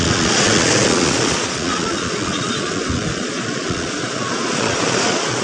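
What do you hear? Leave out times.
Ocean surf breaking and washing in.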